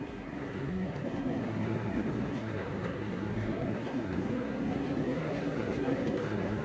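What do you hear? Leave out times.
Mercedes-Benz Citaro G C2 articulated city bus idling at a stop, its diesel engine running with a steady low hum.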